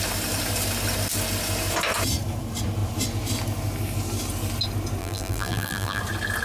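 Hot water poured in a thin stream from a gooseneck kettle into a paper coffee filter of grounds, over a low steady hum, with a couple of light knocks in the first half. A steady higher tone joins the pour near the end.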